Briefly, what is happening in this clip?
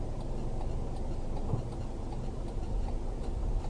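Steady, regular ticking inside a car's cabin over a low engine and road rumble.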